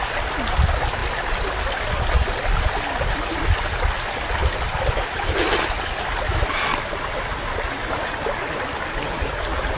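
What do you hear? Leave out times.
Steady rushing of running water, like a stream, throughout.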